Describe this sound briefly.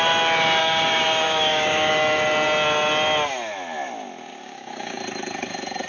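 Stihl 070 two-stroke chainsaw running at high revs and cutting into a kapok tree trunk.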